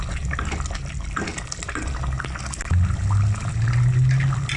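A pot of cornflour-thickened chicken and vegetable soup bubbling at a boil in a steel pot, with many small pops and crackles, stirred with a wooden spoon at first. A low hum comes in about three seconds in.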